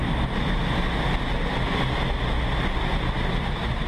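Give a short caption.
Vertical wind tunnel running: a loud, steady rush of air blowing up through the flight chamber.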